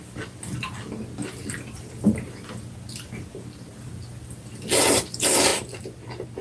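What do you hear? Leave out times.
A person eating bibim noodles: faint chewing and small chopstick clicks.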